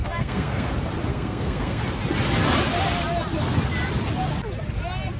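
Wind buffeting the microphone, swelling in a stronger gust about two and a half seconds in, over the chatter of a crowd of voices.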